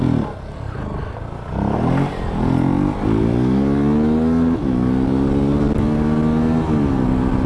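Motorcycle engine: a short blip of the throttle near the start, then the bike pulls away from about one and a half seconds in, revving up and shifting up through the gears, the pitch climbing and dropping back three times.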